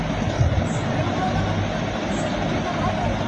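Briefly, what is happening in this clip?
Crowd noise: many voices talking and calling at once over a steady low rumble.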